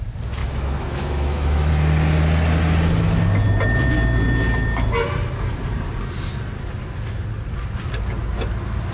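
A motor vehicle's engine running loud as it passes for a few seconds, with a short, steady high horn-like tone about three and a half seconds in. Light clicks and knocks of objects being handled are scattered throughout.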